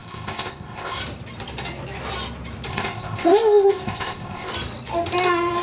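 Fisher-Price Jumperoo baby bouncer clattering and clicking as an infant bounces in it: repeated knocks and rattles from its plastic frame and the toys on its tray. A short pitched sound comes about three and a half seconds in.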